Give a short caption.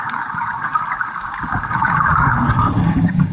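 Underwater scuba sound.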